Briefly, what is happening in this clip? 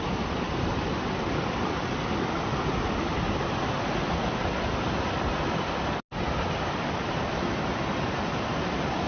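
Muddy storm runoff rushing and splashing down a rocky, eroding hillside gully in a steady, loud rush: heavy-rain water carrying soil off the slope, a warning sign of landslide.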